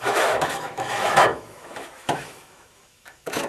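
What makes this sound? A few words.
marker on metal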